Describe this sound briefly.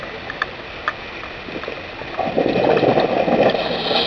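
Scuba diver breathing through a regulator underwater.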